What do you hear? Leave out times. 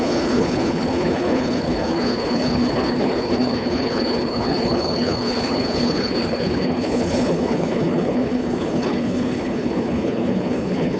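SBB IC 2000 double-deck passenger coaches rolling slowly through station points and curves: a steady rumble with wheel squeal.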